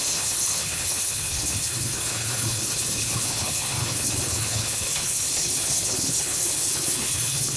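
Brazing torch flame hissing steadily as it heats a copper tube's silver-brazed joint on a refrigerator compressor until it glows red and the silver braze melts, so the tube can be pulled off.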